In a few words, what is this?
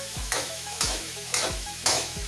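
stir-frying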